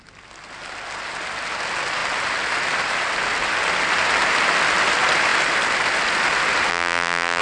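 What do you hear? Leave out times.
Concert audience applauding.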